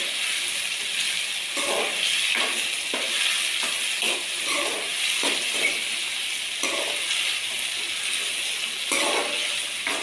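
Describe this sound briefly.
Small onions and tomato frying in oil in a steel kadai: a steady sizzle, with a spoon clinking and scraping against the pan now and then as they are stirred.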